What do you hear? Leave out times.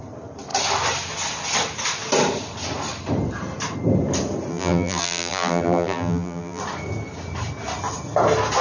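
Bundles of insulated electrical wire being handled and pulled, the cables rustling and scraping against each other in irregular bursts.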